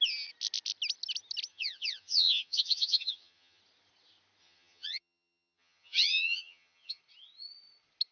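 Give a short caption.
European goldfinch singing: two long phrases of fast, tinkling twitters.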